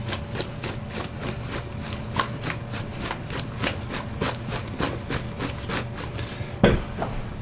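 Battered cauliflower florets being tossed in a stainless steel mixing bowl: a quick, regular run of knocks against the metal, about four a second, with a louder thump near the end.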